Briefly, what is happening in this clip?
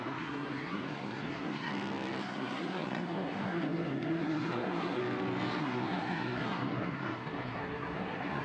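Several UTV race engines running hard together, their pitch climbing and falling as they rev and shift.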